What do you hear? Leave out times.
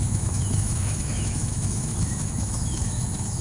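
Horse trotting on grass, its hoofbeats dull, muffled thuds.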